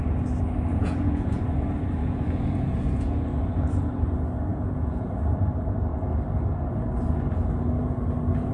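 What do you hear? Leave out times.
Bus engine and road noise heard from inside the moving bus: a steady low rumble with a constant hum and a few light rattles.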